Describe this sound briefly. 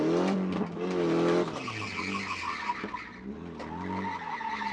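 Nissan Silvia S14's SR20 four-cylinder engine, heard from inside the cabin, revving hard with its pitch swinging up and down as the car is drifted, over a steady tyre squeal.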